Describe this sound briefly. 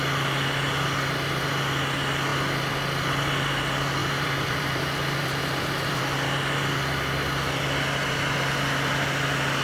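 Industrial heat gun running steadily, its fan motor humming under a constant rush of blown hot air.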